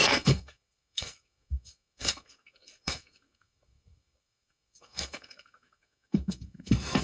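A hand flicks a children's scooter's light-up wheel into a spin with a short swish, then the wheel coasts almost silently on its new 608-size bearings, with a few faint ticks. The axle screw has been loosened, so the wheel spins freely.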